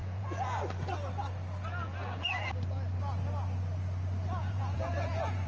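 Players shouting short calls to one another during a football match, several voices overlapping, over a steady low hum. A single sharp knock comes about two and a half seconds in.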